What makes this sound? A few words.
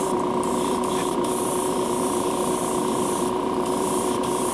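airbrush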